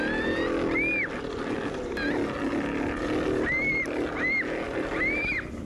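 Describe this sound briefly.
A rider's high-pitched screams, several short rising-and-falling yelps, over the steady rumble of a sled running fast down a long outdoor slide.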